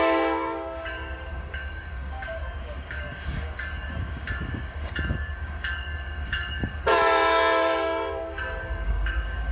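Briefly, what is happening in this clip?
Diesel locomotive's multi-chime air horn sounding four blasts, two long, one short, one long: the pattern of the signal for a grade crossing.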